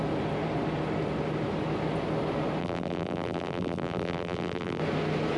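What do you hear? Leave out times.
Flatbed trailer strap winches worked with a winch bar to loosen the cargo straps.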